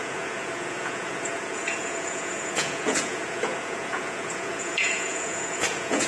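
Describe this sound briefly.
CO2 laser marking machine with a conveyor belt running.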